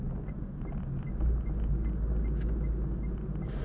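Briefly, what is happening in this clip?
Car cabin road noise from a moving car.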